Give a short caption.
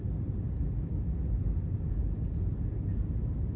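Airbus A319 on its takeoff roll and lift-off, heard from inside the cabin over the wing: a loud, steady, low rumble of the jet engines at takeoff thrust.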